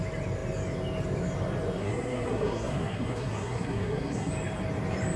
Soundscapes > Indoors
Space, Birds, Urban, Birds and Voices - Biennale Exhibition Venice 2025
Space, birds, urban, voices and birds Sound recorded while visiting Biennale Exhibition in Venice in 2025 Audio Recorder: Zoom H1essential